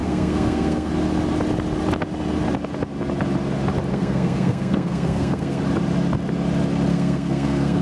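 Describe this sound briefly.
Polaris RZR side-by-side UTV engine running at cruising speed with wind rushing past.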